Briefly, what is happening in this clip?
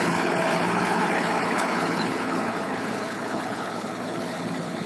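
Powertrac 60 tractor's diesel engine working steadily under load as it drags a tree trunk over dry ground.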